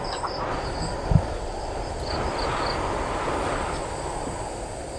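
Crickets chirping over a steady rushing noise that swells and fades in the middle. A single low thump comes about a second in.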